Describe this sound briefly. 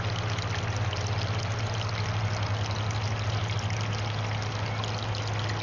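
Garden water fountain: water spilling from a half-barrel and trickling down over rocks into a small pool, steady throughout over a low hum.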